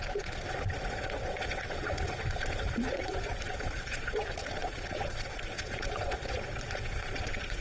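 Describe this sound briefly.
Underwater ambience heard through a camera's waterproof housing: a steady, muffled watery rush with many faint scattered clicks.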